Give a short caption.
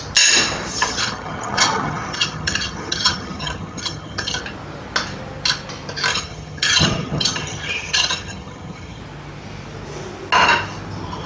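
A whisk and utensils clinking and knocking against a ceramic mixing bowl while batter is mixed and flour is added: a string of short clinks.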